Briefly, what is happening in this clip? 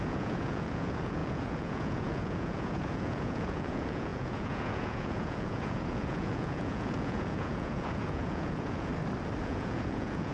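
Steady, loud rush of wind over a camera mounted on the wingtip of a light plane in flight, with the plane's engine running underneath.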